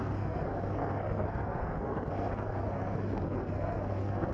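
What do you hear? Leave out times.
A motorboat's engine running steadily at cruising speed, a constant low drone, with wind buffeting the microphone.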